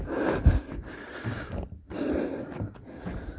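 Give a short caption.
A person breathing hard close to the microphone, in irregular puffs.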